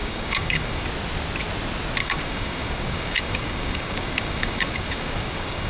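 Sharp, irregular clicks and ticks over a faint steady hiss, picked up by an underwater camera on a fishing rig; the loudest come about a second apart, with a quick cluster of smaller clicks toward the end.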